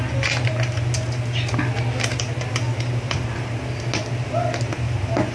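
Scattered light clicks and taps as a phone's small charging board is fitted and pressed into place by hand, over a steady low hum.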